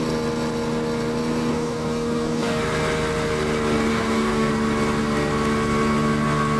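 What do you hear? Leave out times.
Boat engine running at a steady speed: a continuous low drone whose pitch shifts slightly a few times.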